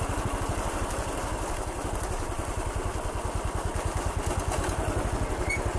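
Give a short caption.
Royal Enfield Bullet 500 EFI's air-cooled single-cylinder engine running on the road, its exhaust beating in rapid, even pulses over wind noise.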